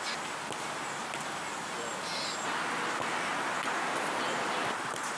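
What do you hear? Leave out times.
Footballs being struck and landing: a string of sharp thuds at irregular intervals, about nine in all.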